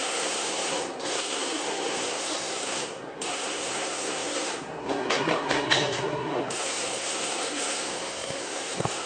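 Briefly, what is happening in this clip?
MIG welding on steel tubing.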